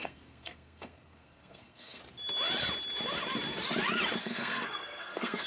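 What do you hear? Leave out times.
Traxxas Summit RC crawler's electric motor and geared drivetrain whining as the truck climbs over rocks, its pitch rising and falling with the throttle, with a steady high-pitched whine on top.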